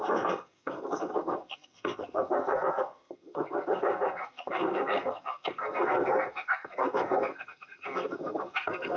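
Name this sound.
pencil on paper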